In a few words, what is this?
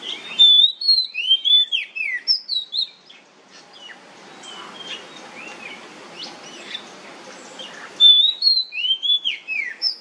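magpie-robin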